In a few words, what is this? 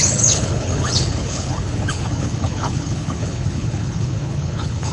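animal squeak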